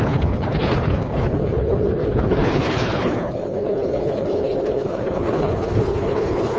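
Street luge speeding downhill on asphalt: its wheels roll with a steady hum while wind rushes over the microphone.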